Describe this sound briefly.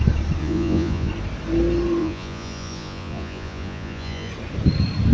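Street traffic noise: a low rumble with a steady hum that comes and goes, and frequent short low bumps on the microphone.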